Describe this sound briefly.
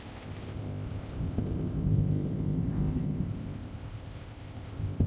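Thunderstorm ambience.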